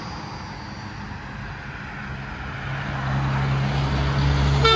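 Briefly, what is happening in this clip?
Heavy diesel trucks passing on a street.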